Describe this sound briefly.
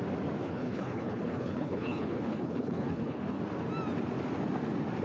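Motorboat under way: a steady mix of engine drone, water along the hull, and wind buffeting the microphone.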